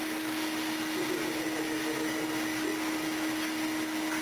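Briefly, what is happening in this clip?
Upright vacuum cleaner running steadily through its hose attachment: a constant motor whine over the rush of air.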